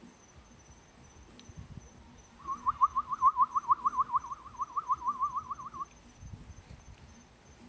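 Crickets chirping steadily. About two and a half seconds in, a loud, fast series of about twenty short notes at one pitch, around six a second, runs for some three and a half seconds, then stops.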